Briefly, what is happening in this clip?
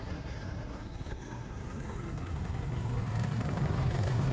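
British Rail Class 20 diesel locomotive passing under full power ('thrash'): a loud, low engine throb with a high turbocharger whistle rising in pitch, swelling to two peaks as the train goes by. After a cut, another diesel locomotive approaches more quietly.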